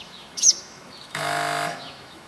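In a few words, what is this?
crossing horn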